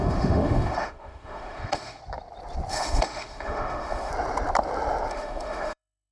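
Two shotgun shots about a second and a half apart, after rustling steps through thick field plants; the sound cuts off suddenly near the end.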